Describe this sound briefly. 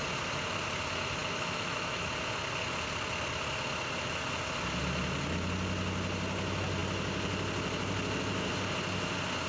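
Heavy truck engines idling steadily.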